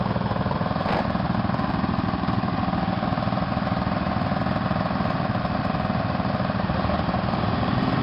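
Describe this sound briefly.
Small engine of a modified racing riding mower running steadily at idle, mixed with several ATV engines idling close by.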